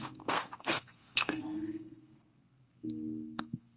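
Short fragments of a woman's voice close to a laptop's microphone, then one sharp click from the laptop about one and a half seconds in as the recording is stopped. A brief hummed 'mm' follows, and a faint click near the end.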